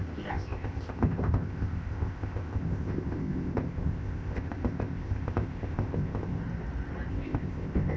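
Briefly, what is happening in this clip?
Keio Line electric train running along the track, heard from inside the front car: a steady rumble of wheels and running gear.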